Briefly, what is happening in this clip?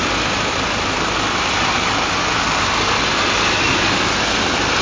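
A van's engine idling steadily while the van slowly reverses a loaded trailer.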